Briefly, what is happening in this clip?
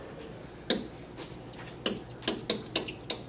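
A pen tapping and clicking against an interactive whiteboard's surface as an equation is handwritten.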